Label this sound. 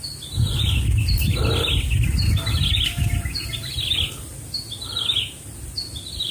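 bird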